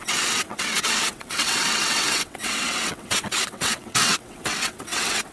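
Cordless drill-driver running in a series of short bursts, each a second or less with brief pauses between, driving bolts through a 3D-printed plastic retainer ring into a fan hub.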